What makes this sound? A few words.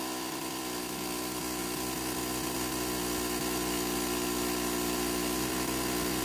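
machine gun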